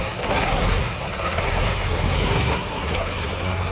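A tractor's diesel engine idling steadily with a low rumble.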